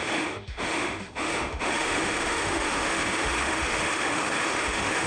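Countertop blender pulsed in three short bursts, then running steadily from about two seconds in, puréeing chunks of tomato, onion, garlic and herbs in olive oil into a smooth tomato sauce.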